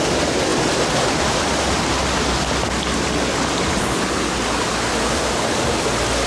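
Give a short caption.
Waterfall and its stream rushing, a steady, even roar of water with no breaks.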